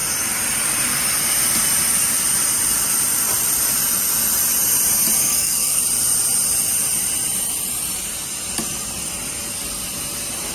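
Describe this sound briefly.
PP tube extrusion line running: a steady hissing machine noise.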